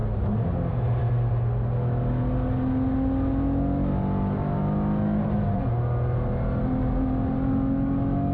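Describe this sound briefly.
BMW E46 330 track car's straight-six engine under hard driving, heard from inside the cabin.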